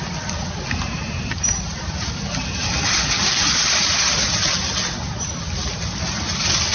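Dry leaf litter rustling and crackling as long-tailed macaques scramble over it close to the microphone, loudest about halfway through and swelling again near the end.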